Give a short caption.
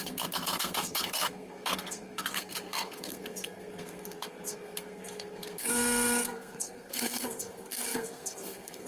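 Stick welding a motorcycle chain to a steel plate: the welding arc crackles in short tack welds over a steady electrical hum.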